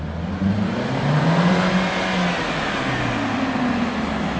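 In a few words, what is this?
car engine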